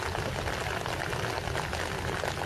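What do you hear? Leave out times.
Steady rain falling on leaves: an even hiss dotted with many small drop hits.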